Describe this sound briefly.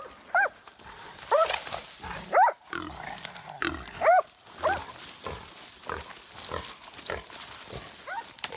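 Wild hog squealing in short, repeated cries while caught by hunting dogs.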